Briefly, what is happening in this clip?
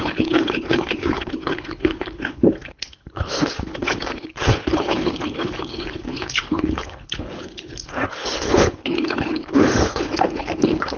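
Close-miked eating sounds: a person chewing and slurping a soupy meal, with crunchy bites and wet smacking in a dense, irregular run.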